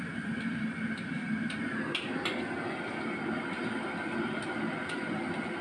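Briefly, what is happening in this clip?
Commercial gas wok stove running with a steady rushing drone, with a few sharp clicks of a metal spatula against the steel wok as it is stirred.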